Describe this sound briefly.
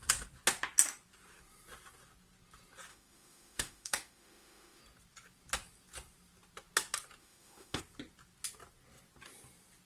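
Plastic snap-fit clips of an Acer Aspire ES1-132 netbook's bottom case clicking loose as the case is pried and pulled off the frame: about a dozen sharp, irregular clicks with pauses between them.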